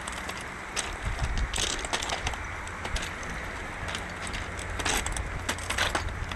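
Irregular crunching clicks of footsteps on crushed-stone railway track ballast, over a steady rush of a fast, flooded river with some wind rumble on the microphone.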